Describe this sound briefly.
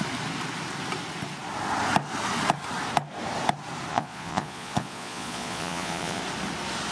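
A hand-forged steel kitchen axe (cleaver) chopping down onto a round wooden chopping board, cutting green stalks and a round green fruit.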